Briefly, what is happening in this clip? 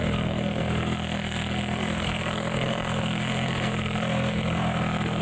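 Chevy pickup's engine running hard at high revs under heavy load as the truck plows through deep mud, its pitch wavering with the throttle.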